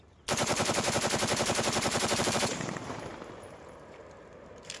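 M4 rifle firing one long fully automatic burst of about two seconds, a rapid, even string of shots that stops abruptly, followed by echo dying away off the surrounding hills.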